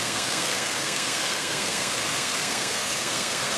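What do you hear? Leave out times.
Waterfall pouring down a steep rock face into a plunge pool: a steady, loud rush of falling water.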